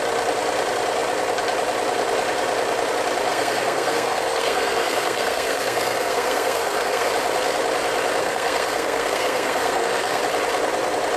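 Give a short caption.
Bench belt sander running steadily while a 1¼-inch wooden dowel is held against the moving belt and sanded flat along one side.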